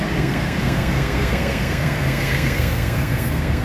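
A steady low mechanical hum, as of a motor or engine running.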